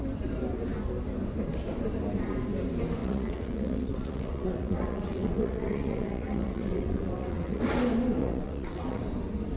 Castello, Venezia, Italien - campo ruga
campo ruga, castello, venezia